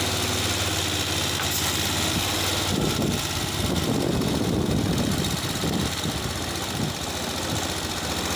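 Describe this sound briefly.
Small petrol engine of a narrow long-tail-style boat running steadily under way, pushing the boat through the water.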